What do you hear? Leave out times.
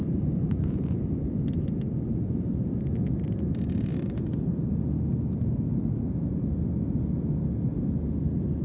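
Cabin sound of an Airbus A320-family jet climbing out just after takeoff: the engines at climb power make a steady, deep rumble with airflow noise.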